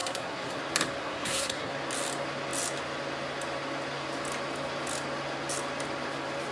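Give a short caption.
Irregular clicks and metal clinks of a 10 mm ratcheting wrench loosening a car battery's terminal clamp nut, and of the clamp being worked off the post.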